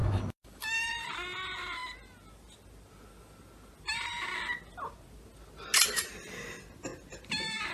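Bengal kitten meowing: four drawn-out meows, the first the longest, with short pauses between.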